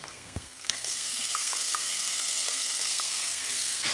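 Yogurt-marinated mutton pieces tipped into hot ghee in an aluminium pressure cooker: a couple of light knocks, then a steady sizzle that starts about a second in as the meat hits the fat.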